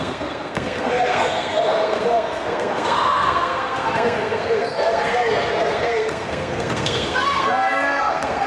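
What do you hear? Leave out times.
Basketball game heard in a large, echoing gym: a ball bouncing on the hardwood, indistinct calls from players and spectators, and a few brief high sneaker squeaks on the court.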